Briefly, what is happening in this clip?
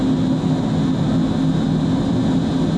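MultiCam 5000 Series CNC router running, its gantry carrying the spindle across the table while the spindle and dust extraction give a loud, steady whir with a high, even whine.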